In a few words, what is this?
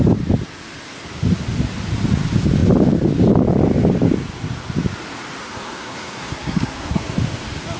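wind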